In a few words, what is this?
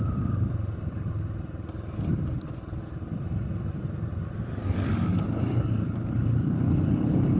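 vehicle engine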